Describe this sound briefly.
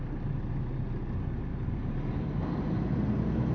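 Vehicle engine and road noise heard from inside the cab while driving in traffic.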